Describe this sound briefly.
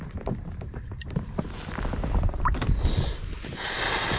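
Wind rumbling on the microphone, with small clicks and knocks of fishing gear being handled.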